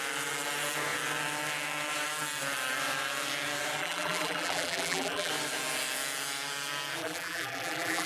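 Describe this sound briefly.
Several 270cc micro sprint cars' engines racing on a dirt oval, their high-pitched notes overlapping and rising and falling in waves as the cars accelerate out of the turns and back off into them.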